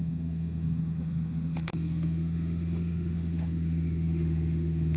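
Kubota M7950DT tractor's diesel engine running steadily while it drives a rotary tiller through the field, with one short click about two seconds in.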